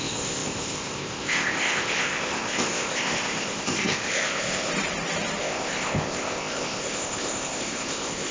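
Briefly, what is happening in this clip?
Steady workshop background noise, a broad hiss of machinery and ventilation, with a few light knocks as bent sheet-steel parts are handled on a wooden bench.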